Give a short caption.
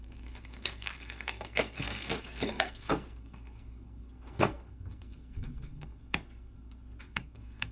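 Silver foil card-pack wrappers crinkling and tearing.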